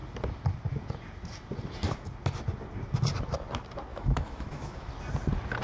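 A cat rubbing against the camera: its fur brushes and bumps the microphone, making a rustle with irregular knocks.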